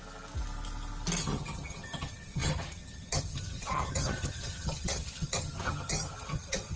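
Shallots sizzling in oil in a wok while a metal wok spatula stirs them, scraping and clinking irregularly against the pan from about a second in.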